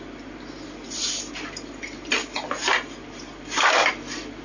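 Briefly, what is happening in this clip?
Sparse light clicks and knocks of small wooden letter tiles being handled and knocked together.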